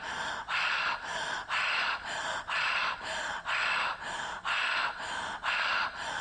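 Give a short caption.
A woman breathing deep and fast in and out through the mouth, in an activating breathwork exercise.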